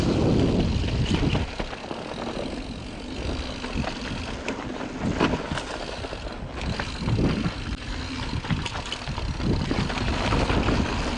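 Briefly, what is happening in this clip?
Scott Spark mountain bike running fast down a dirt singletrack: wind rushing over the GoPro microphone and tyres rolling on packed dirt, with scattered sharp rattles from the bike.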